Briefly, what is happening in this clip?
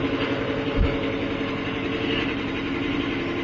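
Tractor diesel engine, most likely the Mahindra Arjun Novo 605 DI's, running steadily at an even speed.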